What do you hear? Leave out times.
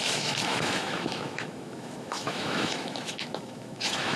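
Close-miked handling of small plastic medical devices, a fingertip pulse oximeter and an infrared forehead thermometer, by latex-gloved hands: soft rustling with a scattering of sharp clicks.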